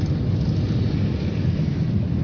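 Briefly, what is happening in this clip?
Vehicle driving along a road: a steady low rumble of engine and road noise throughout.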